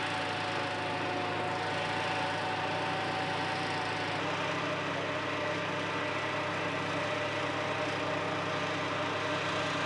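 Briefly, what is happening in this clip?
An engine running steadily and loudly.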